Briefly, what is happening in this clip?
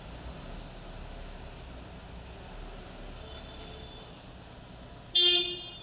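Steady background hum of street traffic.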